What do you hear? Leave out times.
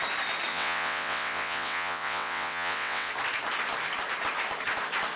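Audience applauding, breaking out suddenly and continuing at a steady, loud level.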